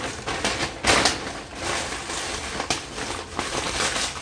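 Paper takeaway bag and paper food wrapper rustling and crinkling as they are handled, in irregular bursts, loudest about a second in and again near three seconds in.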